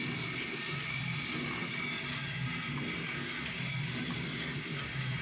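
High-speed automatic flat-die thread rolling machine running steadily, rolling threads on M10 bolts fed from its vibratory bowl feeder. The sound is a constant loud mechanical din with a steady high whine and a low, uneven pulsing churn underneath.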